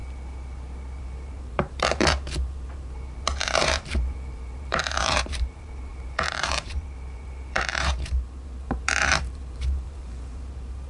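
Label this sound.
slime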